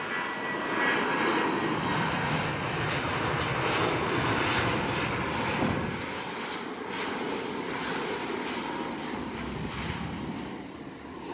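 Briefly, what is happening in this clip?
Twin-engine jet airliner at takeoff power on its takeoff roll: the jet engines' rumble.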